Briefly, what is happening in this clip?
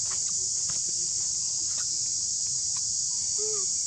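Steady high-pitched drone of a forest insect chorus.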